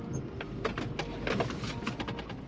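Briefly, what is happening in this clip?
Camper van rolling slowly across a gravel desert lot: many small crackles and pops of tyres on stones over the low rumble of the engine and cab.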